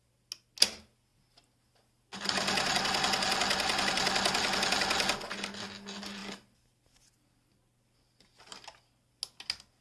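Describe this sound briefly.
Pfaff Creative 1469 computerized sewing machine stitching through fabric.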